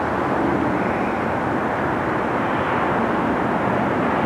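Low, steady rumble of an approaching freight train's GE AC4400CW diesel locomotives, still far off, growing slightly louder near the end.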